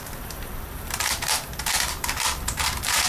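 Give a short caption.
Plastic Type C DIY 3x3 speed cube being turned fast during a timed solve: rapid clicking and clacking as the layers snap round, in bursts with short pauses between.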